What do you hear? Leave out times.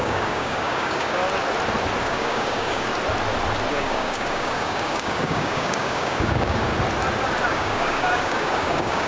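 Steady rush of fast, turbulent river water, with people's voices over it.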